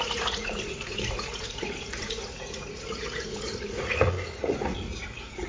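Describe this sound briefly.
Water sloshing and splashing in a plastic basin as a newborn monkey is bathed by hand.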